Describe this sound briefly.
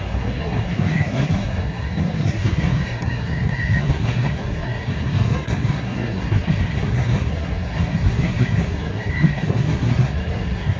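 Loaded coal hopper cars rolling past: a loud, steady rumble with wheels clattering rhythmically over the rail joints.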